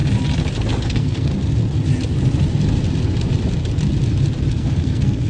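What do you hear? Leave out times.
Car cabin noise while driving in the rain: a steady low rumble of the engine and tyres on the wet road, with a hiss of rain and spray over it.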